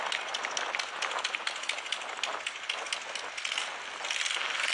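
Scattered hand-clapping from a crowd, irregular and thinning out. About four seconds in, a louder steady noise comes up over it.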